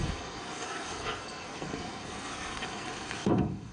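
Rustling of someone walking through tall weeds with light outdoor wind, then one sharp knock near the end.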